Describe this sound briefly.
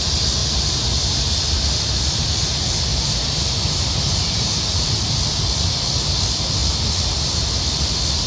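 Lawn sprinklers spraying water with a steady hiss, over a continuous high chorus of cicadas and crickets.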